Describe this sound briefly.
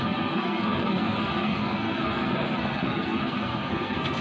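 Steady mechanical running noise, like an appliance or fan.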